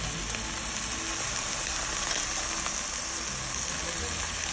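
Thin beef steak frying in a nonstick skillet: a steady sizzle with scattered small crackles and pops.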